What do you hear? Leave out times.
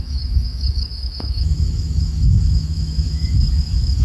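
Looped ambient soundtrack of steady cricket-like chirring over soft low pulses.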